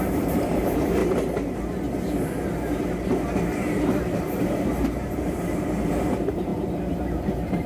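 CPTM Série 2000 electric multiple unit humming steadily while standing, its traction and onboard electrical equipment giving a low, even drone with a few faint clicks.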